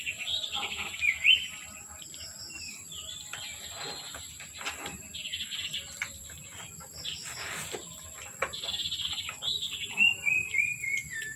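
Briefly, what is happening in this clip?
Small birds chirping and twittering repeatedly.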